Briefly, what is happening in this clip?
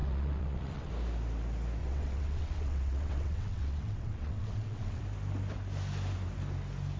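Motorboat engine running under way, with wind on the microphone and the rush of water.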